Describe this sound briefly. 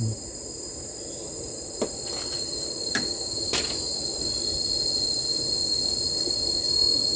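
Steady chorus of forest insects, crickets or cicadas, holding a high continuous trill, with a few sharp clicks or knocks.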